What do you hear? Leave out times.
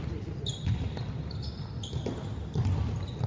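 Basketball bouncing on a hardwood gym floor during play: irregular sharp thuds, mixed with players' footsteps and short high squeaks, in a large echoing hall.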